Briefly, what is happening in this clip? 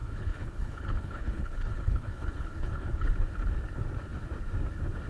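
Wind rumbling on the microphone over the running noise of a mountain bike riding fast down a dirt trail, with scattered light rattles and knocks as it goes over bumps.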